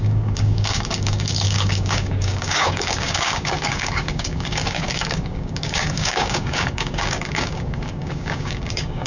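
Foil wrapper of a Panini Court Kings trading-card pack crinkling and tearing as it is opened by hand, with irregular crackles and a few sharper rips.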